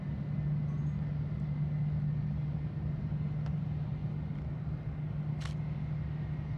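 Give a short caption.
Airbus A319 jet engines at idle as the airliner taxis.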